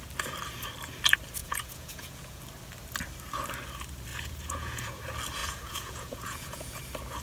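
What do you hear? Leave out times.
A person chewing and biting into a slice of pizza close to the microphone, with scattered crunchy clicks.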